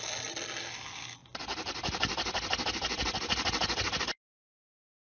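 A papery rustle and slide for about two seconds, then a crayon scribbling on paper in quick, evenly repeated strokes for nearly three seconds, cutting off suddenly.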